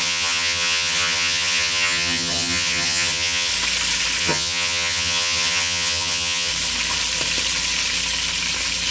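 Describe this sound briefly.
Chunks of lamb sizzling steadily as they brown in hot oil in an aluminium pot, stirred and turned with a wooden spoon, with now and then a light knock of the spoon against the meat or pot.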